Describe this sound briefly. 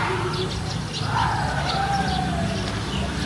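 A few short, high animal calls that glide in pitch.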